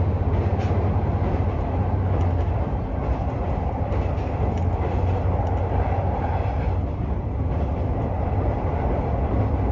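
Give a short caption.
KiHa 126 diesel railcar running at speed, heard from inside the cabin: a steady low diesel drone with rail and wheel noise.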